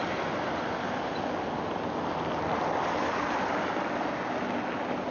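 Steady rushing noise of wind on the microphone while cycling, mixed with passing car traffic.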